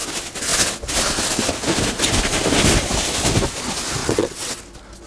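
Clear plastic wrapping rustling and crinkling as a wrapped boat motor is pulled up out of a cardboard box, with light knocks against the box and foam packing. The crinkling dies down near the end.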